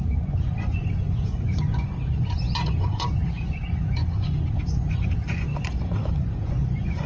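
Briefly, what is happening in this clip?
Hands mixing and kneading donut dough in a stainless steel basin: soft patting and squishing.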